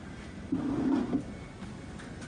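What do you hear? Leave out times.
Hand-worked rubbing and scraping strokes against the cold wax and oil surface of a painting on a cradled panel.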